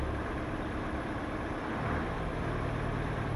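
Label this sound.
engine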